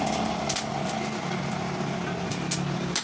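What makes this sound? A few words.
hammer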